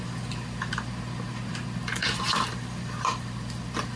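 A few faint clicks and rustles of a small cosmetic item and its packaging being handled, over a steady low hum.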